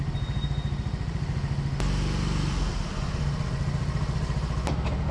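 Yamaha 125cc scooter's single-cylinder engine running at low speed as the scooter rolls slowly to a stop, with a sharp click about two seconds in and another near the end.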